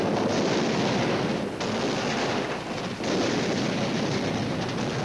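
Battle soundtrack of continuous gunfire and artillery shell blasts, a dense crackle of many shots with brief lulls about one and a half and three seconds in.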